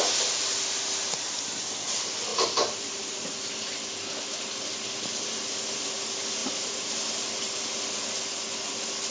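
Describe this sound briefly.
Stir-frying at gas wok burners: a steady hiss with a constant hum underneath.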